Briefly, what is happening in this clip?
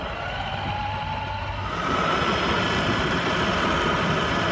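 Traxxas TRX-4 Ford Bronco RC crawler's electric motor and gearbox whining as it drives, the pitch rising and falling with speed. It is loudest while the truck passes close.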